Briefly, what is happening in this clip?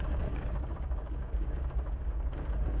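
Jeep Wrangler YJ driving over a rough gravel dirt road, heard from inside the cab: a steady low rumble of engine and tyres with frequent short knocks and crunches from the rough surface.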